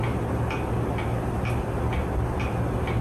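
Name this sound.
clock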